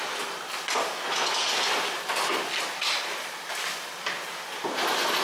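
Stainless steel refrigerator being pulled out from its alcove across the kitchen floor: several short sliding scrapes, with a couple of sharp knocks between them.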